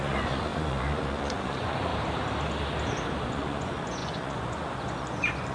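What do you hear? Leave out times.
Lakeside ambience fading in: birds calling now and then, short scattered calls over a low steady hum and a wash of background noise.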